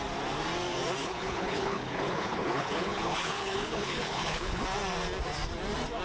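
Several motocross bikes riding the track, their engines revving up and falling away in overlapping waves.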